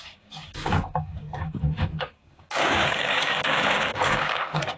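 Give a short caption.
Cooking sounds in a nonstick frying pan.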